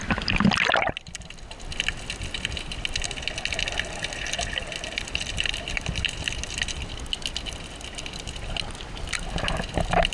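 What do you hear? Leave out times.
Sea water sloshing and bubbling around an action camera held just under the surface while snorkeling, with scattered clicks and knocks.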